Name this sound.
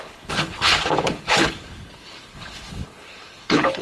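wooden planks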